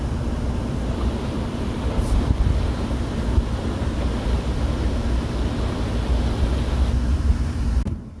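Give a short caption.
Ocean surf ambience.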